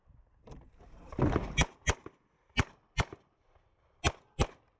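Semi-automatic handgun firing three quick double-taps, pairs of shots about a second apart, as the shooter engages targets in turn.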